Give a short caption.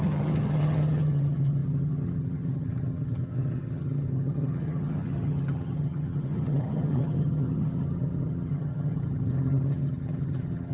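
Car engine heard from inside the car while it is driven hard around a race circuit.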